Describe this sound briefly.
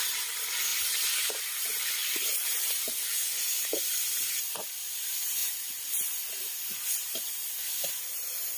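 Water splashing as leafy greens are washed under running water.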